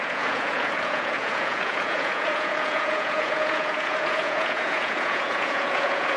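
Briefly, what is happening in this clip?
Large stadium crowd of football supporters applauding, a steady dense clapping.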